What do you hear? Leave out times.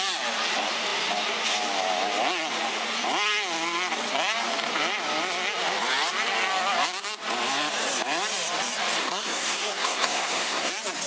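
Several 85 cc two-stroke motocross bikes racing, their engines revving up and dropping again and again as the riders shift and work the throttle. The high, rasping engine notes of more than one bike overlap.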